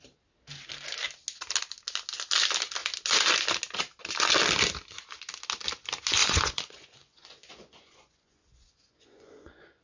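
Foil wrapper of a Panini Score 2021 football card pack being torn open and crinkled by hand: a run of rustles that is loudest about four and a half seconds in and stops about seven seconds in.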